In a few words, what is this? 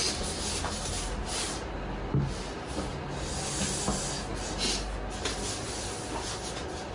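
glass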